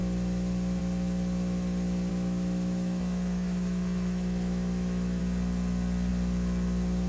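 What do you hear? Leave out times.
Steady electrical mains hum with a faint hiss; nothing else is heard.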